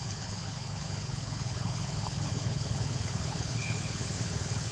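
Steady low rumbling background noise, with a short high whistle about three and a half seconds in.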